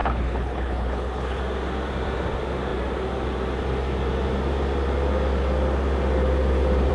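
CAT 908H compact wheel loader's diesel engine running steadily while the machine pushes snow with its bucket, a steady low hum that grows a little louder toward the end.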